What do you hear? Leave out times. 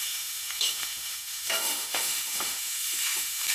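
Boiled octopus tentacles sizzling in hot olive oil with garlic in a blue steel pan, a steady hiss. About five sharp metallic clinks ring out over it as tongs lift more tentacles into the pan.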